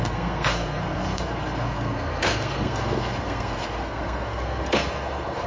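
Hand hoe chopping into soil while weeding cassava: sharp, separate strikes at an uneven pace, about one every one to two seconds, over a low steady hum.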